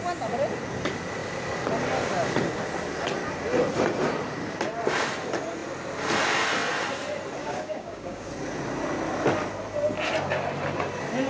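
Several men's voices talking over one another without clear words, with rough rustling and handling noise close to the microphone.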